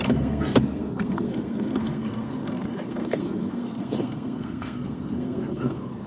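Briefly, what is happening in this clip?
Scattered sharp metallic clicks and clinks as the steering column's ignition lock assembly is handled by hand, over a steady low hum.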